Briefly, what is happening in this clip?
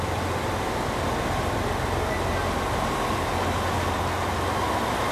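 Chizu Express HOT7000-series diesel multiple unit standing at a platform with its engines idling: a steady, unchanging low drone.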